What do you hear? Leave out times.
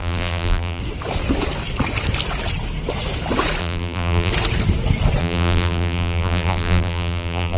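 A pair of bullocks wading through a flooded paddy field as they pull a plough, with repeated irregular splashing of water and mud under their hooves and the plough. Wind rumbles on the microphone throughout.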